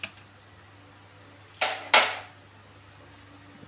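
The plastic side cover of an HP LaserJet P1006 printer being handled and set aside: a few light plastic clicks, then two short scraping swishes about two seconds in.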